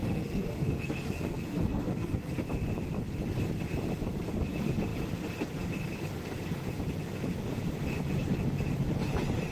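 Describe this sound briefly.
Passenger train running along the track, heard from an open carriage window: a steady rumble of wheels on rails.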